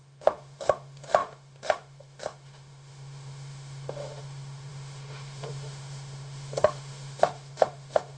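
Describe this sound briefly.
Kitchen knife chopping on a cutting board: three runs of sharp, quick strokes with pauses between them, over a steady low hum.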